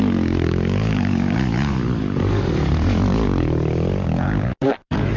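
Honda CRF250RX dirt bike's 250cc four-stroke single revving up and down under repeated throttle blips while working up a steep dirt hill. The sound cuts out completely for a split second near the end.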